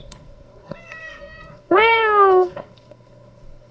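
Domestic cat meowing twice: a faint short call about a second in, then a louder meow that falls in pitch. The cat is at a half-open door that it cannot get through.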